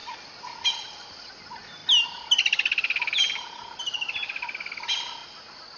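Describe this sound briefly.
Birds calling in woodland.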